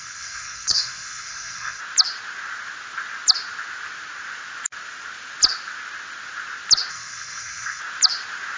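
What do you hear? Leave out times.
Korean red bat (붉은박쥐, Hodgson's bat) calling.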